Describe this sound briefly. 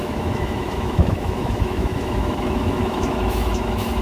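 Compressed-natural-gas city bus idling steadily with an even hum, with a few short clicks.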